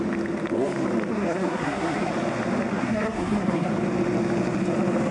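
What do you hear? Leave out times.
Racing car engine revving hard.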